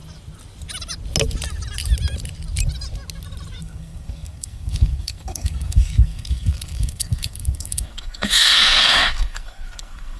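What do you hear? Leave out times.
Soldiers shouting in short loud bursts, harsh and distorted on a helmet camera's microphone.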